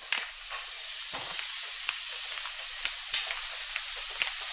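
Food frying in a pan: a steady sizzle with scattered small pops, growing louder.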